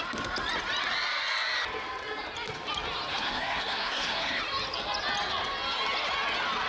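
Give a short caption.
Indoor futsal game on a hardwood court: players' voices calling out, with sharp knocks of the ball being kicked and bouncing on the wooden floor.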